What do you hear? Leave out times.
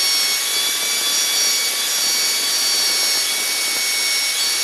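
Electric plunge router running at speed, its small pointed carving bit cutting a design into a hardwood board. A steady high whine with a slight waver in pitch as the bit works through the wood.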